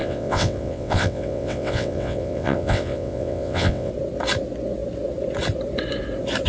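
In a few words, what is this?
trading cards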